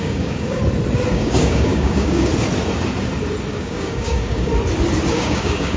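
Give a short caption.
Freight cars of a CSX train rolling past close by.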